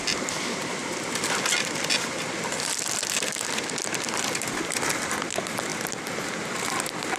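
Black plastic garbage bag crinkling and rustling in irregular bursts as a skunk roots through it for food scraps.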